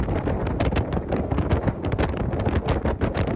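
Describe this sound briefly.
Wind buffeting the microphone aboard a boat under way: a loud, steady roar with constant crackling, over the running noise of the boat moving through the water.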